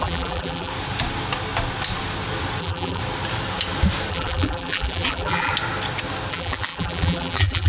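Steady whoosh of fans blowing air around a BGA rework station with its bottom heater running, with scattered small sharp clicks throughout.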